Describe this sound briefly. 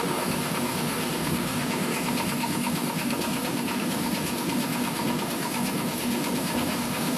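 Automatic N-fold hand towel paper machine running: a loud, steady mechanical clatter with a fast, even rhythm over a steady hum.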